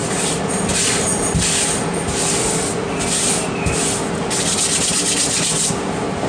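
A bare hand rubbing and wiping loose flour across a hard, smooth countertop: a series of dry swishing strokes, then a quick run of short back-and-forth scrubbing strokes about four and a half seconds in.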